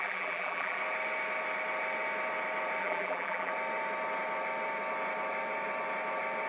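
Model railroad coal train running past, diesel locomotives and a string of hopper cars: a steady, loud mechanical running noise with a steady whine.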